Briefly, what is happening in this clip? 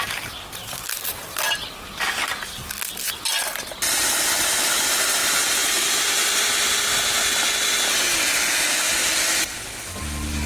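A bird calls briefly.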